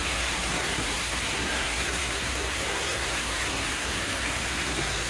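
Water pouring from spouts in a wall into a tiled fountain pool, a steady rushing splash.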